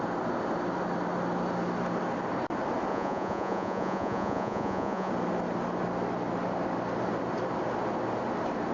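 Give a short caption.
Steady cabin noise inside a passenger airliner: an even rush of engine and airflow noise with a low steady hum underneath.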